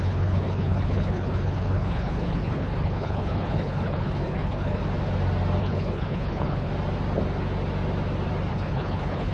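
Vehicle engine running steadily at idle, a low even hum, with one short click about seven seconds in.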